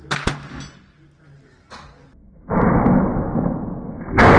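Matchlock musket firing a black-powder shot: one loud report near the end. Before it comes a loud steady rushing noise from about halfway, and a couple of sharp clicks sound in the first second.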